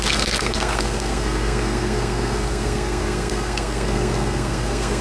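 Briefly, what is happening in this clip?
Soft rustles and a few light clicks from a plastic piping bag being squeezed and handled over a metal baking mold, over a steady low room hum.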